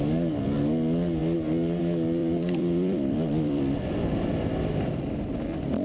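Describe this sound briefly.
Dirt bike engine heard from on the bike, revving up and down again and again as the rider works the throttle and gears around a motocross track. It sounds muffled.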